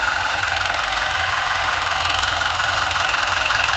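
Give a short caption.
Powertrac Euro 55 tractor's 55 hp diesel engine running steadily under load as it pulls a trolley fully loaded with sugarcane.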